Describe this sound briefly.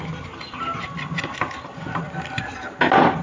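Small clicks and taps of metal and plastic parts being handled while an electric hand planer is reassembled.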